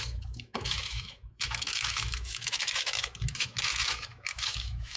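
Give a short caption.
Small metal screws clicking and rattling in a small cardboard box as it is opened and handled, with cardboard rustling; a dense, irregular clatter with brief pauses.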